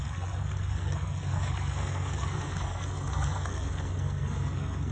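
Pontoon boat motor running steadily at low speed, with water rushing and splashing around swimmers being towed behind the boat.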